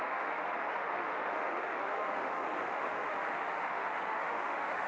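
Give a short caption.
Gas escaping from a ruptured gas pipeline and burning as a huge jet fire: a loud, steady rushing noise that holds the same level throughout.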